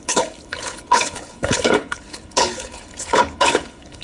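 A metal spoon scraping and clinking against a metal pot in repeated strokes, a few a second, as chopped chicken pieces are mixed with their seasoning.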